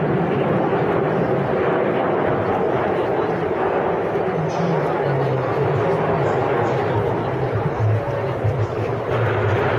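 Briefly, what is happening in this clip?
Jet noise from the Frecce Tricolori's Aermacchi MB-339 jets flying in formation.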